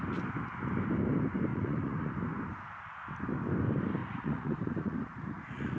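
Wind buffeting the microphone: a low, rumbling noise that rises and falls in gusts, easing off briefly about halfway through.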